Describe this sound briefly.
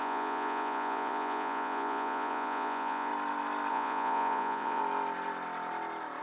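Dirt bike engine running at a steady, slightly varying speed.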